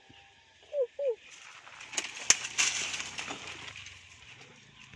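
A bird calls twice about a second in, two short falling notes. Then dry leaves and twigs crackle and rustle for about two seconds, with a few sharp snaps.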